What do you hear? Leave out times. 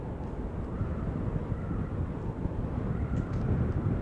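Steady low rumble of wind buffeting the microphone while riding a bicycle.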